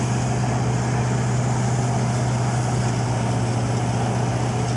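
Tractor-driven peanut thresher running steadily while peanut plants are fed into it: a constant low engine drone under an even rushing noise from the machine.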